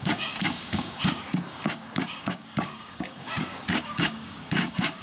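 Wooden pestle pounding garlic cloves and dried chili in a wooden mortar: rhythmic thuds at about three strokes a second, with a brief softer pause a little past halfway.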